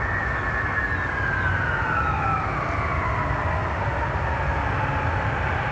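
Lockheed C-5A Galaxy's four General Electric TF39 turbofans passing low overhead with the landing gear down. A steady low rumble runs under a high engine whine that falls in pitch as the aircraft goes by.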